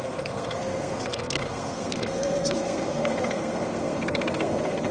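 Cabin noise of the Shanghai Maglev train running at speed: a steady rushing hum with a faint tone that slowly rises in pitch as the train gathers speed, and some faint rapid ticking near the end.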